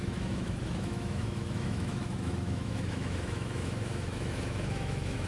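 Tuk tuk's small engine running steadily as it rides in traffic, heard from the open passenger cab, mixed with road and wind noise.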